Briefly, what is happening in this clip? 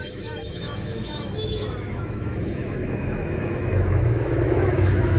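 Corded electric hair clippers buzzing steadily as they cut short hair over a comb, the hum swelling and easing as the blade works through the hair.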